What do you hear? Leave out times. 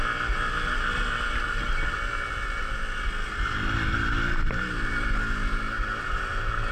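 Hero Impulse's 150 cc single-cylinder engine running under throttle on a rough dirt trail, its pitch rising and falling repeatedly as the rider works the throttle.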